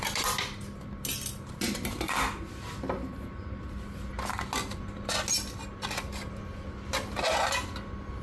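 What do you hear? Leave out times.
Irregular clicks, taps and light metallic clatter of an aluminium drink can and hand tools being handled and set down on a stone slab.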